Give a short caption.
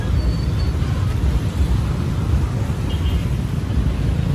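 Steady low rumble of street traffic.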